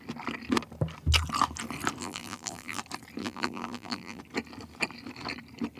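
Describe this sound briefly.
Close-miked eating of pork-belly kimchi stew: a spoon clinking and scraping in the bowl, wet slurps of broth and chewing.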